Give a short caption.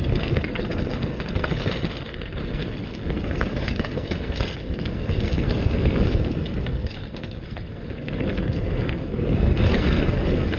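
Wind rushing over a helmet-mounted GoPro's microphone as a 2010 Cove Shocker downhill mountain bike descends a rough gravel and dirt trail, tyres crunching and the bike rattling with many small clicks and knocks over the bumps.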